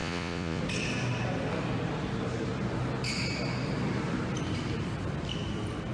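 A ball bouncing on the hard floor of a large, echoing gymnasium, several sharp, irregular bounces each with a short ringing tail, over a low murmur of voices.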